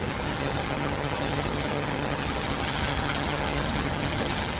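Wet, crackly squishing of a sponge loaded with thick blue cleaning-powder paste as a gloved hand lifts and squeezes it, over a steady low rumble.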